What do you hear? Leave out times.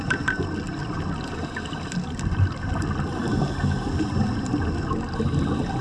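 Underwater sound picked up by a camera on a night scuba dive: a steady, muffled water rumble with gurgling and scattered faint clicks.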